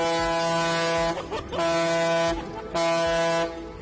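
A ship's horn sounding three loud blasts of about a second each, all at one steady low pitch, with a fourth starting right at the end.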